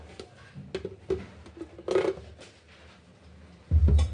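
Steel spoon and dishes clinking and knocking as a spoonful of ghee is readied: a few light clinks, a louder clink about two seconds in, and a heavy low thump near the end.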